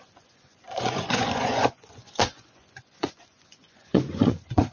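Packing tape ripped off a cardboard box in one rasp lasting about a second. A sharp knock follows, then scraping and a thump as the cardboard flaps are pulled open.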